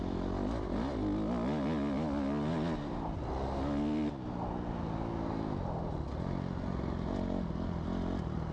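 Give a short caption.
Honda CRF250R four-stroke single-cylinder dirt bike engine under way, revs rising and falling with the throttle, with a few brief drops in power along the way.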